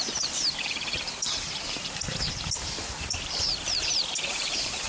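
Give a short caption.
Bushveld ambience: many short bird chirps throughout.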